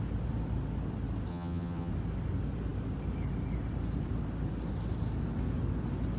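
Steady high-pitched chorus of insects over a low outdoor rumble, with a couple of brief high chirps about a second in and again about four and a half seconds in.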